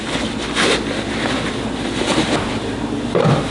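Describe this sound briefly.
Scattered light wooden knocks and clicks as a two-tier wooden lunch box is handled.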